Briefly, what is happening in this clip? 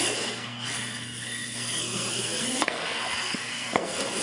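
R/C monster trucks running on a concrete floor: motors whining and revving, with repeated sharp knocks and clatter as the trucks land jumps and bounce. The sound echoes in the large hall.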